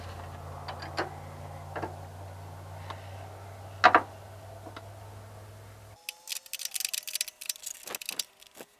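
Ratchet wrench clicking in quick, irregular runs while tightening the nut on a Datsun's idler arm bushings, drawing the new bushings together. A few single metallic clicks come first, under a low steady hum that cuts off about six seconds in.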